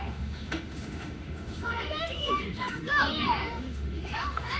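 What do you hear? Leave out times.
Children's high-pitched voices calling out and chattering in two spells.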